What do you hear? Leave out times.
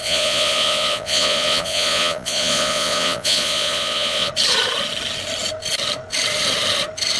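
A turning tool cutting into a wooden blank spinning on a wood lathe: a continuous rasping scrape over a steady hum.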